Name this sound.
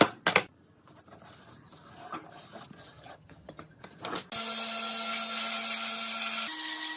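band saw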